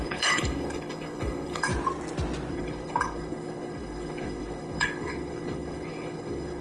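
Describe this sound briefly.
Cutlery clinking against a plate: a handful of separate sharp clinks.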